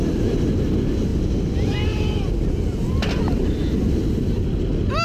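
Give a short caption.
Heavy wind buffeting the microphone of a camera riding in the front of the Mako roller coaster at speed.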